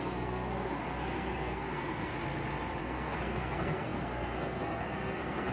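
Diesel engine of heavy earthmoving equipment running steadily.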